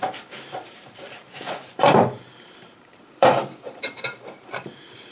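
A cast engine part being wiped with a rag in a metal tray of degreaser: light scrapes and clicks, two louder knocks of the part against the tray about two and three and a half seconds in, then a few short ringing clinks.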